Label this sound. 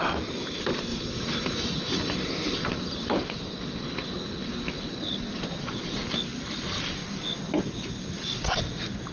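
insects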